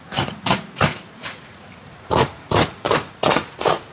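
Box cutter slicing through the twine and woven plastic of a parcel sack: about ten short, sharp cutting strokes in two irregular runs, with a pause of nearly a second between them.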